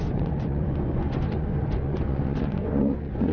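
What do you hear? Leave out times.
Enduro dirt bike engine running hard up close, revving up and down as it rides.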